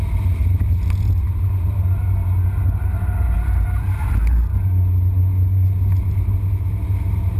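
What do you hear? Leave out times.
Loud in-cabin engine and road noise of a BMW 330i (E46) at speed on track, its 3.0-litre straight-six under a heavy low rumble.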